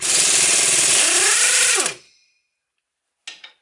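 Impact wrench hammering for about two seconds as it loosens the steering knuckle-to-strut pinch bolt, its pitch wavering, then stopping. A faint click follows near the end.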